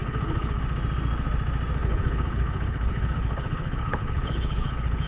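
KTM Duke 390's single-cylinder engine running steadily at low revs under a helmet camera, with a single sharp click about three and a half seconds in.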